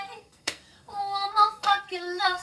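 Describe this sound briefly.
A woman singing unaccompanied.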